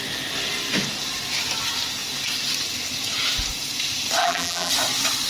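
Sliced onions and carrot strips sizzling steadily in oil in a frying pan, with a few knocks and scrapes of a spatula stirring them from about four seconds in.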